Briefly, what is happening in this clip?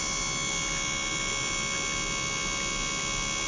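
Small liquid-circulation gear pump running steadily.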